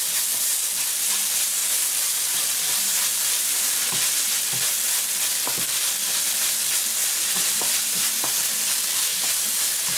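Onion, tomato and chili-paste masala sizzling steadily in hot oil in a pan while it is stirred with a wooden spoon, which now and then scrapes and taps against the pan.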